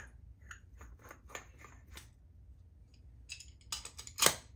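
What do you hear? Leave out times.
Eureka Baby hand coffee grinder: small clicks and knocks as it is handled.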